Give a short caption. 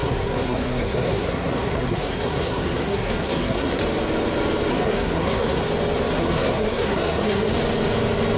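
Filter bag production line running.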